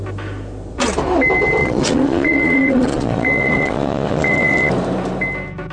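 A car's warning chime beeps five times, about once a second, at a high pitch, over a sudden rise of car engine and street noise about a second in; the noise falls away near the end.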